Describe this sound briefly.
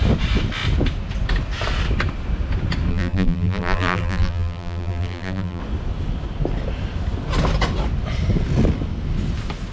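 Motorcycle engine idling with a steady low rumble, with a few scattered clicks and knocks.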